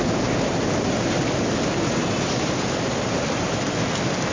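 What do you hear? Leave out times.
Steady heavy rain falling.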